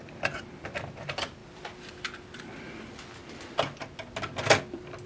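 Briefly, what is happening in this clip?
Irregular plastic clicks and clacks from handling Grundig desktop dictation machines: cassette compartment lids opened and closed and control buttons pressed. A faint steady hum sits under much of it.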